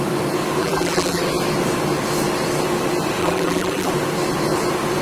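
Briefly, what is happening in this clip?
Steady machinery drone with a constant hum running under the talk in a dried-radish processing plant.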